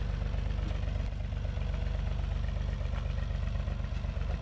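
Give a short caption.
UTB 445 tractor's diesel engine running steadily with a rattle, pulling a wooden trailer in third gear, low range.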